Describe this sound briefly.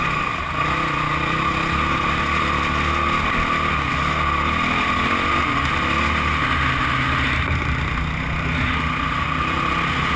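Dirt bike engine running under way, its pitch rising and falling with the throttle.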